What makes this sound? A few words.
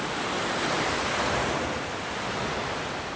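ocean waves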